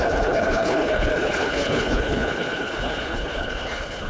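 Electric commuter train with a Mitsubishi IGBT VVVF inverter braking into the platform: its motor whine falls in pitch and fades over the first second or so, over steady high inverter tones and the rumble and clatter of the wheels on the rails.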